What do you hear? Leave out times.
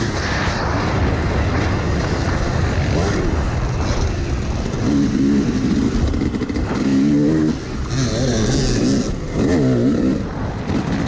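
Dirt bike engine revving up and down as the rider works the throttle and shifts around the track, its pitch rising and dropping again and again, with wind noise rushing over the microphone throughout.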